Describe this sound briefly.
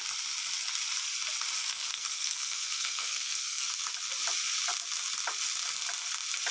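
Crabs frying in a hot wok: a steady high sizzle with scattered small crackles.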